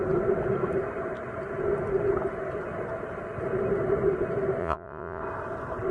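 Underwater ambience picked up by a camera held below the surface: a muffled, steady rush with a low hum that swells and fades every second or two. A single sharp click comes about four and a half seconds in.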